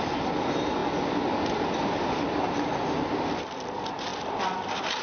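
Steady running noise of factory machinery. About three and a half seconds in it eases off and gives way to crisp crackling and rustling.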